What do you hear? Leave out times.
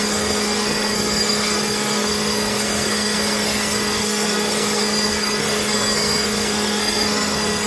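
Hwacheon Hi-M G1 vertical machining center with its spindle at 14,000 rpm, a 4 mm end mill rough-cutting graphite: a steady high machine hum.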